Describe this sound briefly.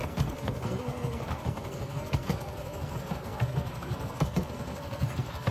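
Miniature railway passenger coach rolling along 7¼-inch gauge track: a steady low rumble from the wheels, with sharp clacks, often in quick pairs, as the wheels pass over rail joints.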